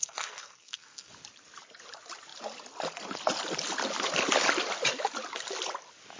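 Water splashing and sloshing as a struggling carp thrashes in a landing net while hands hold it in the water. The splashing grows to its loudest about three and a half to four and a half seconds in and dies down about a second before the end.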